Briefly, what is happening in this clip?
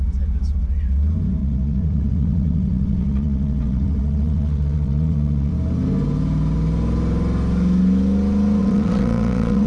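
Cammed 5.3 L V8 with a BTR Stage 4 truck cam and headers, heard from inside the cab while driving.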